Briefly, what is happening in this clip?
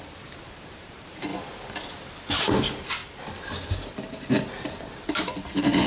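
Metal bar clamp being tightened by hand, its wooden-handled screw turned against a 2x4 to draw an undermount sink up tight under the countertop: irregular rubbing and clicking of the screw and wood.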